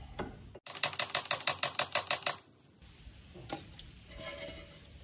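A hand socket ratchet clicking rapidly, about a dozen sharp metallic clicks at roughly seven a second for under two seconds, as bolts on an excavator track roller are run in. A single faint knock follows a little later.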